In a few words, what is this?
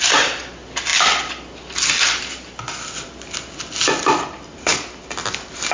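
knife chopping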